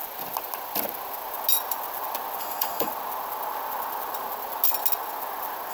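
Steel throwing knives clinking against each other as they are pulled from a wooden target board and carried off: a string of short, sharp metallic clinks, the loudest about four and a half seconds in.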